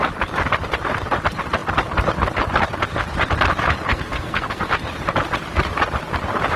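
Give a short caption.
Wind buffeting the microphone and water rushing and slapping against the hull of a skiff under way, a dense crackling rumble that swells and eases without a clear engine tone.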